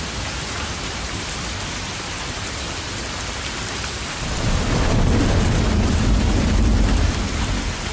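Steady rain with a roll of thunder that swells about four and a half seconds in and rumbles for a few seconds before fading.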